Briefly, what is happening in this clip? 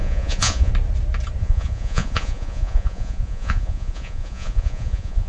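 Scattered clicks and taps of a screwdriver and gloved hands on a gasoline chainsaw's plastic housing during disassembly.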